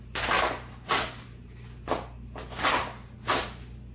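Five short, separate rustling scrapes as a Glock 19 pistol is drawn from and pushed back into an inside-the-waistband holster, with the shirt and jeans moving with it.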